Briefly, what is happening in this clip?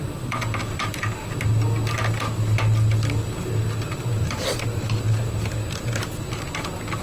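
Small precision screwdriver turning screws into a laptop's plastic bottom cover, giving scattered light clicks and ticks over a steady low hum.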